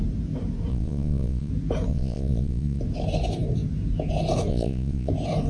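Craft-knife blade scraping caked pressed powder off a compact's lid in short scratchy strokes, about four of them from about one and a half seconds in.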